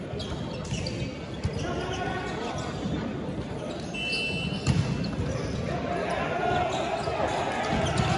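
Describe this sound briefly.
Volleyball play on a wooden sports-hall court: sharp thumps of the ball being hit, blocked and bounced on the floor, amid players' shouts and spectators chatting in a large, echoing hall.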